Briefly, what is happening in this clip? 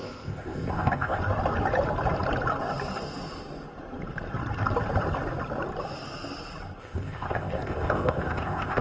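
Scuba diver breathing through a regulator underwater.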